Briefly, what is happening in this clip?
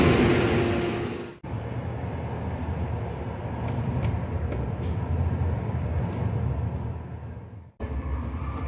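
Electric-locomotive-hauled VR intercity train pulling into the platform.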